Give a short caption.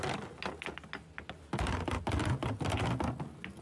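Large glass and resin balls rolling down a marble-run board, knocking against each other and clattering into a clear catch box.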